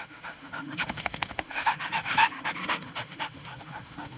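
A dog panting hard and fast, with a run of short crackles and rustles in the middle as it moves about in loose hay.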